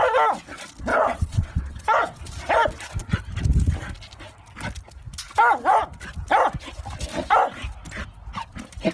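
A dog barking: about ten short, fairly high barks at irregular spacing, some coming in quick pairs.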